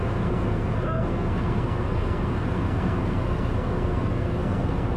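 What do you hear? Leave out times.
Steady drone of running machinery in a ship's engine room: a constant low hum with faint steady tones over it, unchanging throughout.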